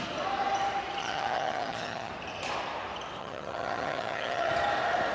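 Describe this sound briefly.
Live basketball game sound in a gymnasium: a basketball bouncing on the hardwood court, with a couple of sharper thuds, and players' and spectators' voices echoing in the hall.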